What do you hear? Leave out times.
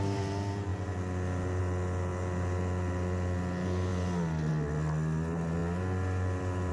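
Small boat motor driving a kayak-style skiff, running at a steady pitch.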